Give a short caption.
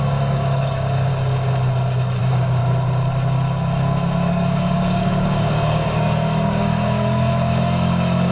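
Motorcycle engine running continuously.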